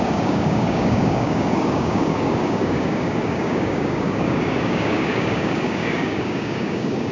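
Ocean surf breaking and washing up a sandy beach: a steady rush of waves.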